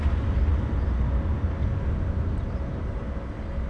industrial ambience at Unterhafen, Neukölln, near scrapyard. there are some companies in this area busy with recycling and waste disposal.
(Sony PCM D50, DPA4060)
30 May 2013, 14:30